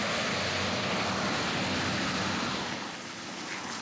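Light propeller airplane running along a runway at high power: a steady engine and propeller hum under a loud rushing noise. About three seconds in it gives way to quieter outdoor background with a few faint rustles.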